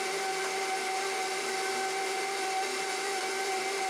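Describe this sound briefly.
Electric stand mixer running at a steady speed, its motor giving an even hum with a whine as it beats sugar cookie dough in a stainless steel bowl.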